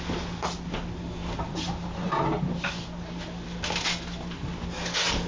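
Scattered short knocks and rustles, about six in all, from someone moving about and picking up and handling a Y-strap, over a steady low hum.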